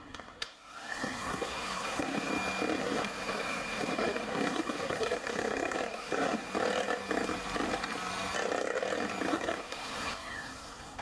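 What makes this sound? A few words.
hand mixer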